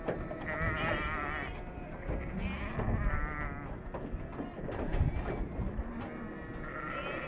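Sheep bleating: several wavering calls, each about a second long, as the flock comes off a livestock trailer.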